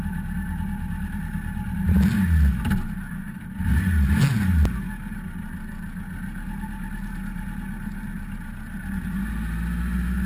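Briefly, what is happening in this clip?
1988 Suzuki GSX-R750J's oil-cooled inline-four engine, heard from on board the bike.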